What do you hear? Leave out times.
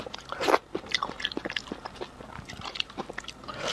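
Close-miked eating of roe-stuffed shrimp: biting and chewing, with many small sharp crunches and crackles in quick succession.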